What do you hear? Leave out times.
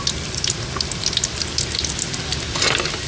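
Breadcrumb-coated balut (fertilised duck eggs) deep-frying in hot oil, sizzling with many small crackling pops.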